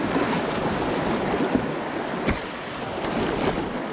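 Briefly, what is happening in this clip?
Whitewater of an artificial slalom canoe course rushing and churning close around a kayak, surging louder and softer, with short splashes as the paddle blade dips in.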